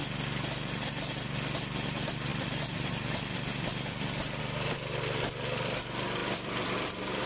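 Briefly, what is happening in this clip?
A Harbor Freight Predator 212cc single-cylinder four-stroke engine running steadily under load, driving a military air compressor's pump as it builds tank pressure.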